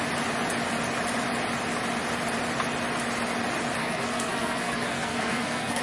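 A steady hum with a low tone over an even hiss, unchanging throughout, like a fan or air-conditioning unit running; no thunderclap.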